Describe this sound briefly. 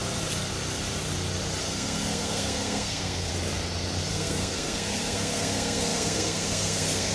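An engine running steadily.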